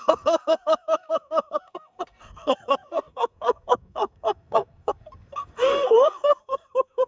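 A woman laughing excitedly in a long run of short high-pitched bursts, about six a second, with a breathier stretch about five and a half seconds in.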